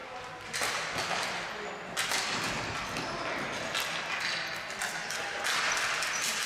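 Ball hockey in play: many sharp clacks and knocks of sticks and the ball on the floor and boards, under players' shouting voices.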